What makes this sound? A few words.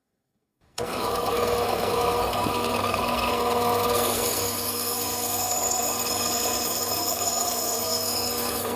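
bandsaw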